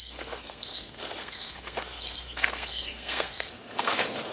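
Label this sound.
cricket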